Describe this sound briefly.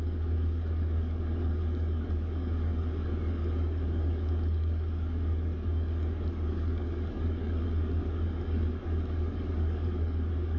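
Piper PA-28 Archer II's four-cylinder Lycoming engine and propeller droning steadily in flight, heard from inside the cabin.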